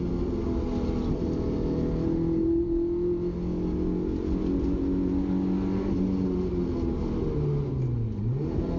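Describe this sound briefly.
Renault Clio 172 race car's 2.0-litre four-cylinder engine under hard driving, heard from inside the cabin. The newly fitted engine is held to 6000 rpm. The pitch climbs steadily through each gear and drops at the changes.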